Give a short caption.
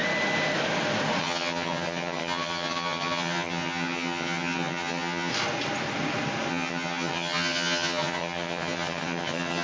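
Motors of a laboratory robot system making short moves: a steady machine hum with repeated whines that rise in pitch, hold briefly and fall back, several times. A few sharp clicks come in.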